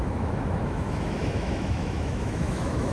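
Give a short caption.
North Sea surf washing steadily.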